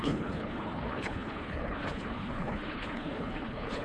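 Steady wind rumble on the microphone of a handlebar-mounted camera on a moving bicycle, mixed with road noise, with a few light clicks. The sound cuts out briefly near the end.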